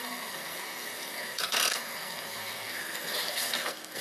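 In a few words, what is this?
spoon in pot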